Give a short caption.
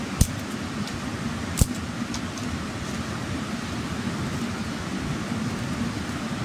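Small wood-and-leaf fire crackling.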